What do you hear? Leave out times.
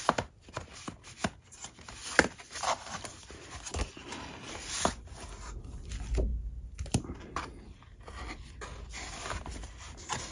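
Printed paper sheets and a stiff card sleeve being handled and lifted out of a cardboard box: irregular rustles, slides and light taps of paper and card.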